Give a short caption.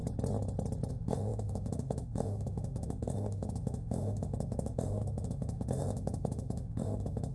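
Subaru Legacy GT's turbocharged flat-four idling at the tailpipe with a deliberately lumpy, loping 'rotational idle' switched on by a remap of the stock ECU. The idle pulses unevenly, with irregular sharp pops from the exhaust.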